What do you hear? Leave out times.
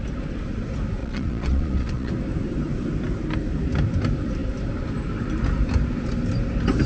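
Steady low rumble of a miniature railway train running along the track, with scattered light clicks.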